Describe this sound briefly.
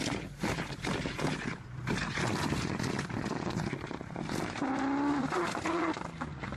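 Volkswagen Golf's engine revving up and down through a long hose fitted to its exhaust tailpipe, the exhaust note rising and falling in pitch with the revs.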